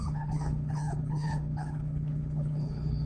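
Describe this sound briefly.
Four-week-old cockapoo puppies whimpering with many short, high squeaks as they eat raw ground beef.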